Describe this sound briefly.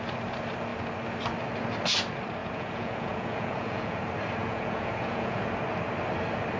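Steady machinery drone of a ship's interior.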